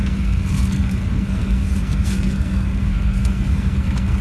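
Steady low hum and rumble of an Airbus A350-1000 airliner cabin before departure, with one steady low tone running under it. Faint light rustles come from a fabric blanket being handled.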